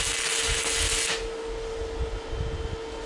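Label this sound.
arc welder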